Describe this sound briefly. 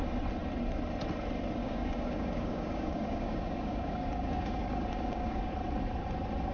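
Onboard sound of a SODI LR5 rental kart's 160cc four-stroke engine running under race load. The note rises and falls a little as the driver accelerates and lifts through the corners.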